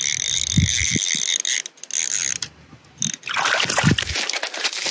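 Small spinning reel on an ice-fishing rod being cranked fast, its gears giving a steady whirring whine in two runs. Then a trout is pulled up through the ice hole, splashing and thrashing in the water.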